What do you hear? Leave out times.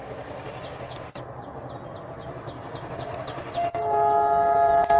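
ALCO WDM-3A diesel locomotive approaching under load up a gradient, its engine a steady rumble.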